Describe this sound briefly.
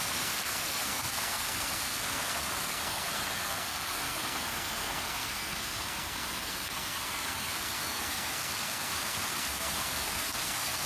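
Small waterfall pouring over a low rock ledge into a shallow pond: a steady rush of falling water.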